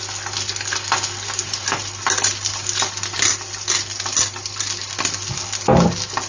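A trout fillet sizzling in butter in a non-stick frying pan over low heat, with frequent small spits and crackles. One louder knock about five and a half seconds in.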